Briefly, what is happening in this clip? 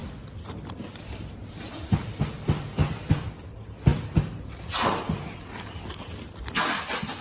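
Handling of vacuum-packed salmon trays in crushed ice.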